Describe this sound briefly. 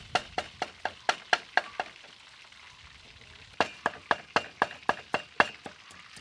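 Cleaver chopping red chilies and garlic on a thick wooden chopping block.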